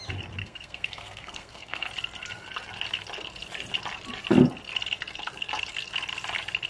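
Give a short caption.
Cooking oil heating in a steel pot on an induction cooktop, a steady high hiss with fine crackling that slowly grows louder as the oil warms up. Three soft thumps break in.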